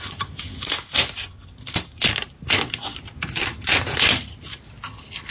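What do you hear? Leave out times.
Black plastic insulating wrap being peeled off a 2.5-inch laptop hard drive: crinkling and tearing of the sheet and its adhesive in rapid scratchy bursts.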